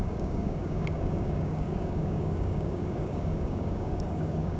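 Steady low drone of a distant motor, with wind rumbling on the microphone.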